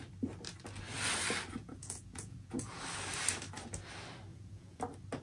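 Cardboard toy box being turned on a tabletop: faint rubbing and several soft taps and clicks of the box against the table and hand, over a steady low hum.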